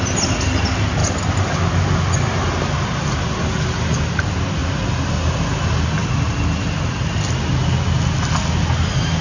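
Steady low outdoor rumble, much like distant traffic, with a few faint high chirps in the first couple of seconds.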